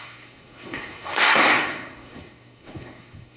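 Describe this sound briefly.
Three sharp knocks of a hockey stick and puck on a hardwood floor.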